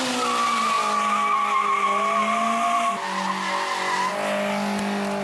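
Toyota AE86 Corolla with a naturally aspirated 3S-GE BEAMS four-cylinder, held at high revs while the rear tires spin and squeal through donuts. The engine note stays steady and drops a little in pitch about two and a half seconds in.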